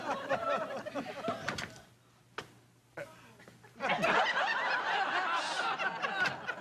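People laughing and chuckling. The laughter dies away for about two seconds, with two short knocks in the lull, then breaks out again louder.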